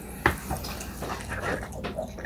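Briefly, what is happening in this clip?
Close-up eating sounds: chewing a mouthful of food, with a few sharp clicks of a plastic fork scraping and tapping in a styrofoam takeout container.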